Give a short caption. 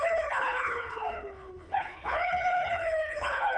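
A brown poodle and a yellow Labrador howling together with a man howling along.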